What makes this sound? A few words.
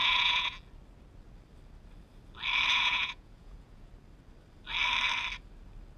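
goat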